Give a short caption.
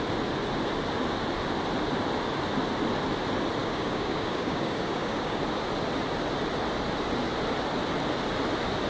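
Heavy rain falling in a steady downpour, with water running on a flooding street.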